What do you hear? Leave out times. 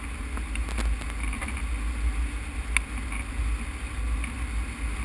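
Airflow rushing and buffeting over a glider-mounted camera's microphone in hang glider flight: a steady deep rumble, with a few faint ticks.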